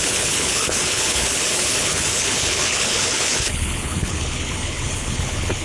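Steady, even outdoor hiss that drops away abruptly about three and a half seconds in, leaving a quieter low rumble with a few faint clicks.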